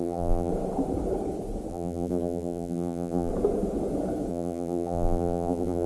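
Low, muffled rumble of water, like underwater ambience, fading out near the end.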